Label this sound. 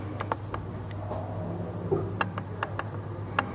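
footsteps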